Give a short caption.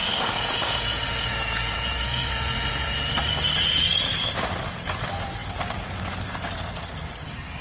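Razor Power Core E100 electric scooter's hub motor whining as it spins up under throttle from a kick start.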